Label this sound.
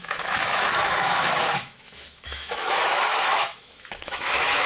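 trowel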